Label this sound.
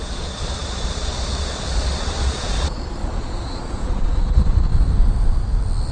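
wind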